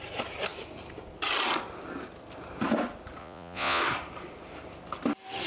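A shovel scraping into a heap of sand, three loud strokes about a second apart over softer shuffling and rustling.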